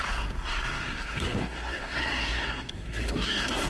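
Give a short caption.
1/10-scale RC crawlers' electric motors and geared drivetrains whining, the pitch wavering up and down as the trucks creep over rocks, with a couple of sharp knocks of tyres or chassis on stone. The sound breaks off briefly a few times.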